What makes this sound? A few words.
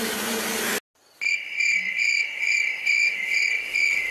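insect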